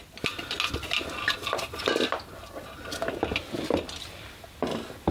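Irregular metal clicks and knocks of hand tools being handled at a clutch slave cylinder bleed nipple, with a ratchet spanner and a bleeding-tool hose in place.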